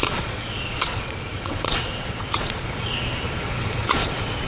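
Swiss Army knife blade whittling a green stick to a point: five sharp slicing clicks, roughly one a second, the last the loudest.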